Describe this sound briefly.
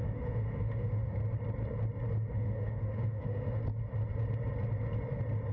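Steady, loud rumble and hum of wind and road vibration picked up by a GoPro Hero 2 in its waterproof housing on a bicycle's handlebars while riding on wet pavement.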